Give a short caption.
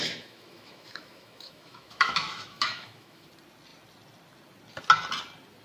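Stainless steel slotted spoon clinking and scraping against a stainless steel bowl as fried khaja pastries are put into and turned in sugar syrup.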